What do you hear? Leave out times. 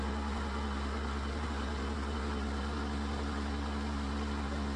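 Passenger motorboat's engine running steadily under way, heard from on board.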